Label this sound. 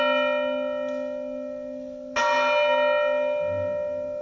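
church bell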